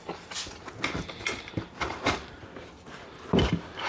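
Parts and packaging being handled in a cardboard box: light scattered rustles and taps, with a louder knock and rustle near the end as a part is lifted out.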